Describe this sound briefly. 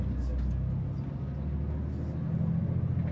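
Bus interior while riding: the engine and drivetrain run with a steady low rumble under road noise.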